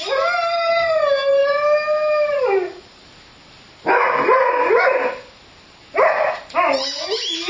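Rhodesian Ridgeback puppy howling while playing with his squeaky chicken toy. One long wavering howl of about three seconds comes first; after a short pause come rougher, shorter cries, then a quick run of rising and falling yips and howls near the end.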